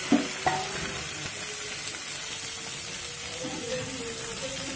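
Boiled potato wedges sizzling in hot oil in a non-stick frying pan as they are stirred with a spatula, with two sharp knocks about half a second in.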